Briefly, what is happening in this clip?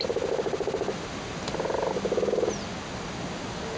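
Male common frogs giving their low breeding calls at spawning time.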